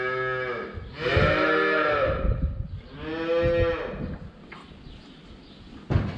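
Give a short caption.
Holstein dairy cows mooing, one call after another.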